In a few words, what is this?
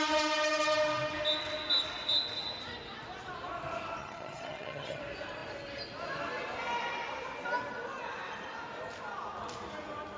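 horn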